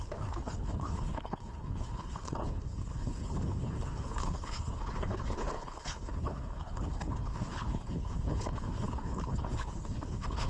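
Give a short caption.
Santa Cruz Bullit electric mountain bike descending a dirt trail: continuous rumble of the tyres over dirt and roots, with frequent clatter and knocks from the bike's frame and chain over the bumps.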